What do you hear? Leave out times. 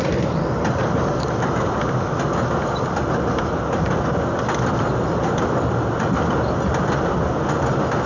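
New York City Transit R62A subway car running at speed on an elevated line, a steady, loud rumble of wheels on rails heard from inside the front car.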